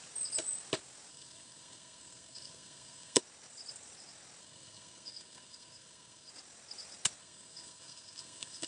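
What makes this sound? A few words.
chopping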